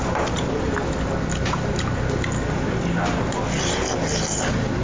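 Eating sounds from a bowl of jjamppong noodle soup: slurping of noodles and broth with small clicks, over a steady low hum of restaurant background noise.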